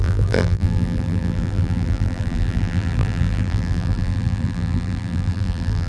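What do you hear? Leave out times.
Steady low rumble of road and engine noise inside a minivan cabin as it drives.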